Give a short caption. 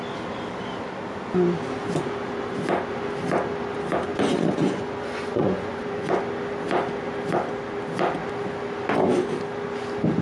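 Kitchen knife slicing through boiled kabocha squash and tapping a plastic cutting board.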